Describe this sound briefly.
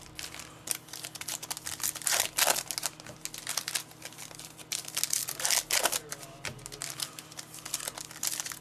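Plastic wrapping crinkling and tearing by hand, as sealed trading-card boxes and packs are opened, in a long run of quick rustles and crackles.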